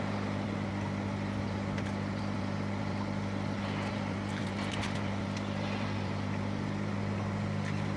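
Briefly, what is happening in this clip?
A boat's engine idling, a steady low hum at an unchanging pitch.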